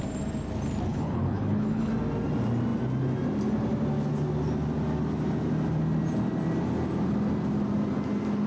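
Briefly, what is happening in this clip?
Scania N113DRB double-decker bus's diesel engine running on the move.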